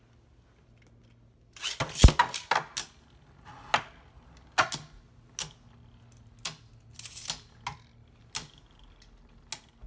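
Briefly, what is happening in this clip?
Two Beyblade spinning tops clashing in a plastic stadium.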